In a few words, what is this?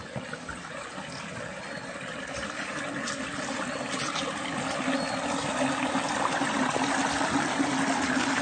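stream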